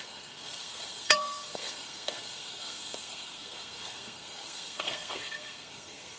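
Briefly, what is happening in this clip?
Chopped onions and tomatoes sizzling in oil in a large metal pot as a perforated metal ladle stirs them, scraping and clinking against the pot.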